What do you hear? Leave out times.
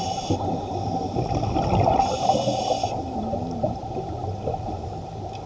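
Underwater recording of scuba divers breathing through their regulators.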